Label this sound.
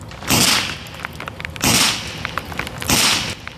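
air pistol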